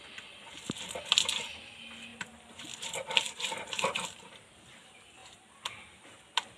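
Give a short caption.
Stone roller (nora) grinding soaked urad dal on a shil grinding slab: irregular wet scraping strokes with an occasional knock of stone on stone.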